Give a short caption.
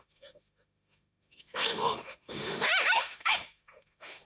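Rottweilers, an adult and a puppy, play-fighting: growling and barking in short bursts with brief pauses between.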